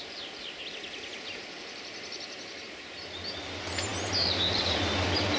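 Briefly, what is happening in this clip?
Diesel train approaching.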